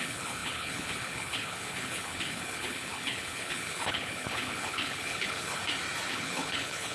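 Bucket milking machine at work on a cow: its pulsator clicks about twice a second over a steady hiss of vacuum air. One louder click comes a little past halfway, and the clicks grow sharper toward the end.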